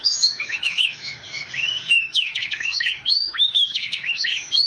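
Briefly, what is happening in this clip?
Oriental magpie-robin (kacer) singing loudly and without a break: a fast, varied stream of high whistles, chirps and trills.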